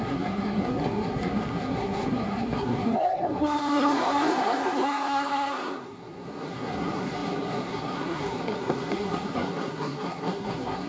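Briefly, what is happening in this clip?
Indian Railways WDM-3A diesel locomotive, with its ALCO-type 16-cylinder diesel engine, passing and drawing away while hauling a works train, its wheels clattering over the rail joints.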